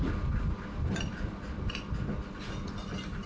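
A metal spoon clinking and scraping against a ceramic bowl of rice in irregular small clicks, the sharpest right at the start, over a steady low hum and rumble.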